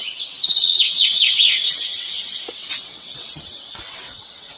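High-pitched bird-like chirping: a quick run of short, falling chirps in the first two seconds, then a faint high hiss.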